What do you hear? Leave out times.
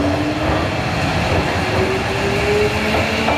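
JR Kyushu 305 series electric train pulling away, its Toshiba VVVF inverter driving permanent-magnet synchronous motors.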